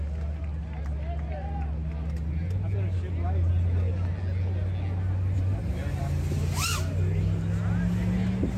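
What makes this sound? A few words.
truck engine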